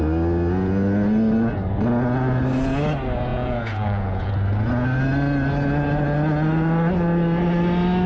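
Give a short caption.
Dirt bike engine running hard under acceleration.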